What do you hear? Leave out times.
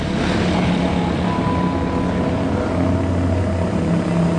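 Motor vehicle engine running with a steady low hum, its pitch shifting up a couple of times.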